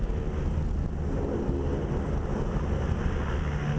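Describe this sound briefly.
US Navy LCAC hovercraft running on its air cushion: its gas turbines and big propellers make a loud, steady, deep droning hum.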